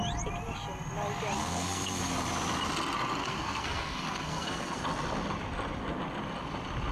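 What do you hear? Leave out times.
Engine and propeller of a 95-inch Extra 330 RC aerobatic plane running.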